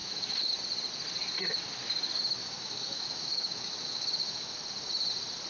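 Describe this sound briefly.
Crickets chirping in a steady chorus, a constant high pulsing trill, with a few faint brief clicks and rustles over it.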